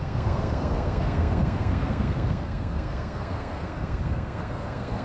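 Wind buffeting the microphone over the steady wash of small waves on a sandy beach.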